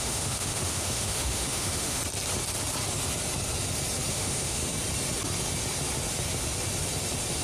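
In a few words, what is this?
plastic bag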